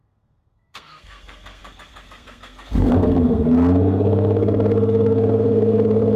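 Cold start of a roughly 1000 hp Nissan GT-R R35's twin-turbo V6. The starter cranks for about two seconds, the engine catches about three seconds in with a loud flare of revs, then settles into a steady idle.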